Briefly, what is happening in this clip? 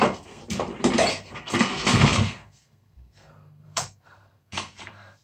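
A desk chair being knocked about as a person throws himself onto it and kicks his legs.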